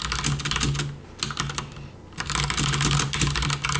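Typing on a computer keyboard: two quick runs of keystrokes with a pause of about a second between them.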